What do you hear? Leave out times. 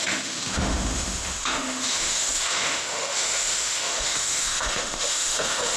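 Loose grain pouring off a pickup's tailgate onto a plastic tarp as it is scooped out by hand: a steady sizzling-like hiss with scattered small patters and rustles.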